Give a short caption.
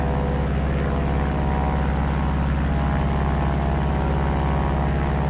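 Biplane's piston engine running with a steady drone.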